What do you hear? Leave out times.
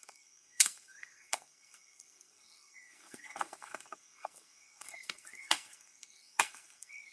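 Machete chopping wood.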